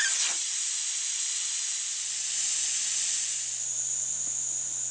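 Air hissing out through the valve stem of an SUV tire as the tire is let down toward zero pressure. The loud hiss eases slightly and cuts off suddenly near the end.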